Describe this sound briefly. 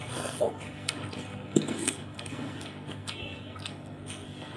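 A metal fork clinking and scraping against a plate as noodles are picked up and eaten: irregular sharp clicks.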